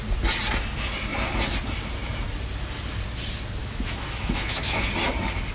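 Black marker drawing on paper: faint scratchy strokes that come and go as spots are drawn in.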